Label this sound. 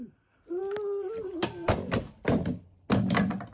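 cat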